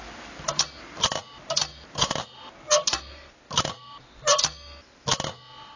The flap of a parking meter is opened and then closed again.
flap, paking-meter, squeaking